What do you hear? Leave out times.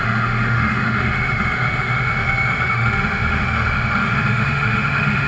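An off-road vehicle's engine running steadily while riding along a dirt trail, with a high whine that drifts slightly up and down in pitch.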